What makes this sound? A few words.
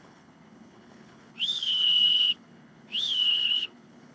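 whistle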